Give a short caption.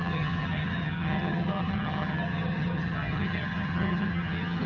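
2005 two-stroke snowmobile engine running under way, its revs rising and falling again and again as the throttle is worked.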